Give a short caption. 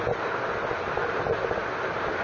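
Steady rushing of water in a rocky stream, with a few faint knocks and splashes as the swimming animals move through the water and onto the rocks.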